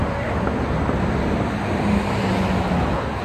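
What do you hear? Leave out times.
Steady city street traffic noise.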